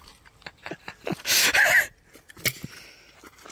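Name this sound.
exhale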